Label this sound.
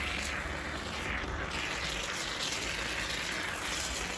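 spray foam can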